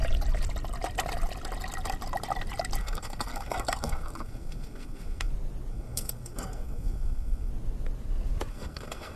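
Water poured from a plastic bottle into a small metal cook pot, a steady splashing for about five seconds that rises a little in pitch as the pot fills. Then a few sharp clicks and light handling of the gear.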